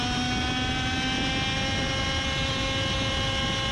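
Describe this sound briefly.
KZ shifter kart's 125cc two-stroke engine under hard acceleration.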